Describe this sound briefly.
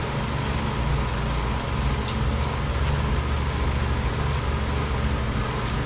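Steady mechanical drone made up of several constant hum tones, heaviest in the low range, running without change; a few faint clicks stand out above it.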